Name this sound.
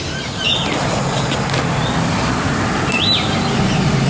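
bird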